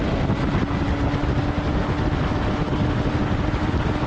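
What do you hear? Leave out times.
Sport motorcycle engine at track speed heard from on board, under heavy wind rush.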